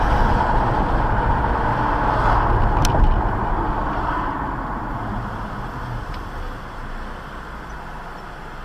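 Road and tyre noise of a moving car heard from inside the cabin through a dash cam's microphone. It is a steady rushing that starts suddenly, is loudest at first, eases off over a few seconds, then holds level, with one sharp click about two and a half seconds in.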